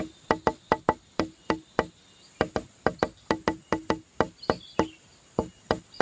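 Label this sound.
clicking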